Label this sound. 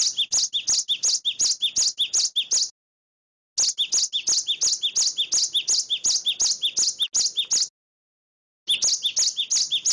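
tit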